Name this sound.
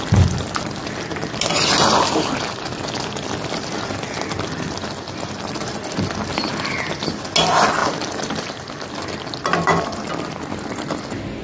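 stirring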